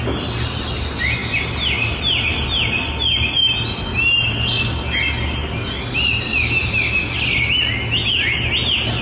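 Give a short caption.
Dawn chorus of songbirds: many short overlapping chirps and trills, with a few louder calls, over a low steady rumble.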